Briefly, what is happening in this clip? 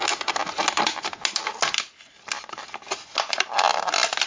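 Thin clear plastic clamshell food pack being opened by hand: the tape seal peeled off and the plastic lid crinkling and clicking in irregular crackles.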